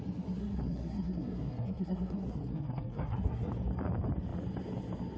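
Boat engine running steadily under way, a low even hum over rushing water. Wind crackles on the microphone from about halfway.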